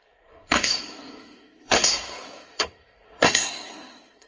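Three single shots from a 9mm Glock 45 pistol fitted in a CAA Micro Roni carbine-conversion chassis, fired at a slow steady pace about a second and a half apart. Each report is a sharp crack whose echo trails off over most of a second.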